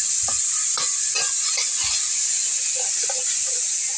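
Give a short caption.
Fish curry sizzling steadily in a metal wok, with a steel spatula scraping and knocking against the pan several times as it is stirred.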